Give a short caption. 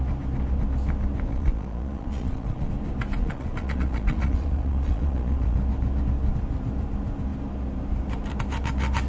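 Pressed eyeshadow powder being scraped and crushed in its palette pans with a plastic stick: irregular scratching and crumbling.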